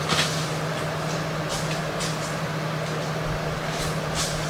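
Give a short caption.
A steady machine hum with one constant low tone, and a few faint taps over it.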